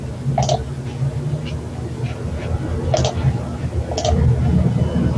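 A few faint, separate computer mouse clicks in near-silent room tone.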